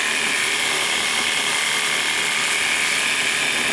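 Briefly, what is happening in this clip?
Worx Hydroshot cordless pressure washer running steadily: its pump motor whirs, with a pitch that wavers a little, under the hiss of the water jet spraying the engine bay.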